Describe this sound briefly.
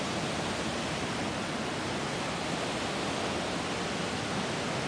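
Steady, loud rush of a fast snowmelt creek tumbling over boulders.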